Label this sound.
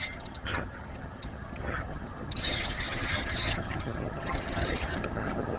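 rustling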